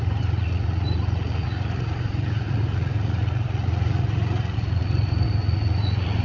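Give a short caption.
Small motorcycle engine running steadily at low speed while riding along a village lane, an even low hum throughout.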